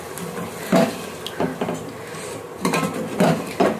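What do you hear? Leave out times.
Metal ladle knocking and clinking against the side of an aluminium cooking pot as beef in broth is stirred.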